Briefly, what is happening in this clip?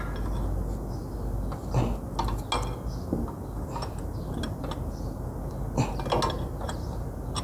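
Combination spanner clicking and clinking against the fuel bleeder fitting on a diesel injection pump as the fitting is tightened.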